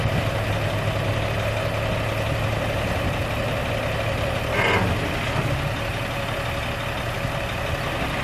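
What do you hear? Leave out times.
Cummins L10 six-cylinder diesel engine of a dump truck idling steadily, its low note shifting slightly a couple of times.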